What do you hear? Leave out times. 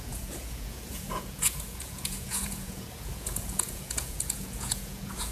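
Fingers poking and kneading iceberg slime studded with foam beads: irregular small crackles and clicks.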